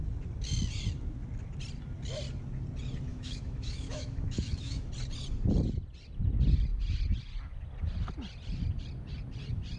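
A large flock of birds calling, many short sharp calls every second. Wind buffets the microphone throughout, loudest about five and a half to six and a half seconds in.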